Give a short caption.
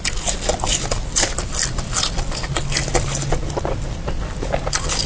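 Close-miked chewing and biting of latiao, spicy gluten snack strips, with bunches of sharp mouth clicks now and then.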